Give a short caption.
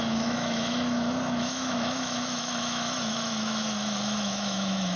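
Diesel pickup truck engine held at full throttle under heavy load as it drags a pulling sled.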